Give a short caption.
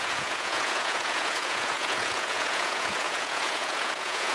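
Heavy rain falling steadily, with a few short crackles from the wood fire.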